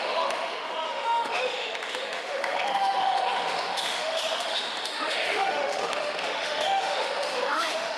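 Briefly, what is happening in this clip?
Indoor basketball game sounds echoing in a large hall: a basketball bouncing on a hardwood court, players' sneakers squeaking, and players and spectators calling out.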